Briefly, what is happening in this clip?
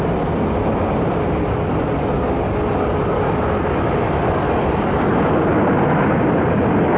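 Jet engine noise of a Boeing 787-8 on its landing.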